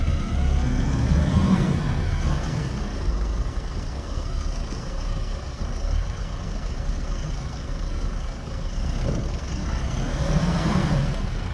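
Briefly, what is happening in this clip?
Arbos P5130 tractor's diesel engine running as the tractor drives, its pitch rising and falling a few times as it speeds up and eases off.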